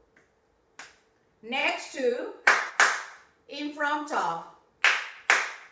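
Two pairs of sharp hand claps, the claps in each pair about half a second apart, each pair following a few short spoken words in a rhythmic drill.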